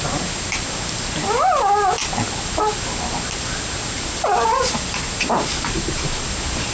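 Pets play-fighting, with two wavering, whiny yowls, one about one and a half seconds in and a shorter one about four and a half seconds in, and light scuffling and knocks between them.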